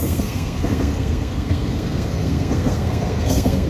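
Freight train of autorack cars rolling past at close range: a steady, loud rumble of steel wheels on the rails. A brief high hiss comes about three and a half seconds in.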